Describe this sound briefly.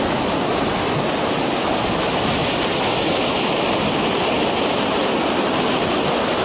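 Waves breaking on a beach: a steady wash of surf, with some wind on the microphone.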